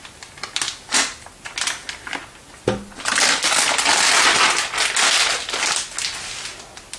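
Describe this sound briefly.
Plastic pastry bag and gloves crinkling as the bag is filled with chocolate buttercream from a spatula, with a few sharper knocks of the spatula on the metal bowl.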